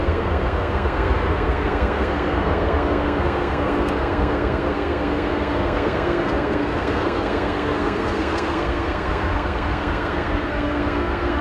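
Boeing 787-9 jet engines at takeoff thrust as the airliner accelerates down the runway: a loud, steady rumble with a faint hum.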